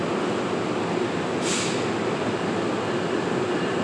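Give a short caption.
Steady loud running noise of an NJ Transit bilevel commuter train standing at an underground station platform.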